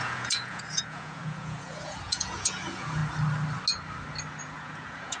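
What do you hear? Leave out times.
Hand tools and bolts clinking against the engine's exhaust manifold during turbo work: a dozen or so sharp, scattered metallic clicks.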